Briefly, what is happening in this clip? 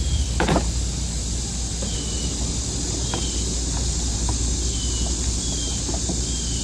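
Plastic trim piece at a Subaru Outback's rear wheel arch being worked loose by hand.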